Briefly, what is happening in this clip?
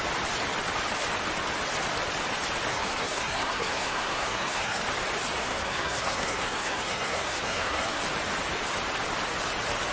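Steady, even rushing hiss of a continuous soothing-noise track for settling a colicky baby, with no beats or tones and no change in level.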